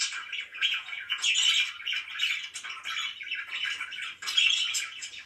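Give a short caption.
Several pet budgerigars chattering and warbling without a break, with sharp chirps and squawks scattered throughout.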